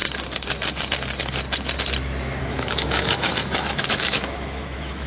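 Seasoning shaken from a plastic packet into a pot of soup at a hard boil: rapid crackling in two bursts of a second or two each, over a steady low hum.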